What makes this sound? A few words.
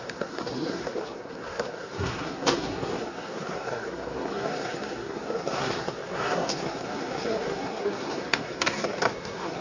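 skateboard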